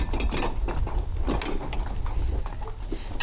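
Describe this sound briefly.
Footsteps on the plank walkway of a wooden boat dock.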